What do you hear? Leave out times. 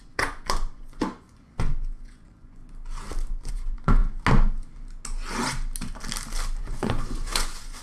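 A sealed hockey card box being opened by hand: irregular tearing, rustling and rubbing of wrapper and cardboard.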